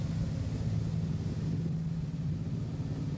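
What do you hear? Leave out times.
Sportfishing boat's engine running at a steady low drone.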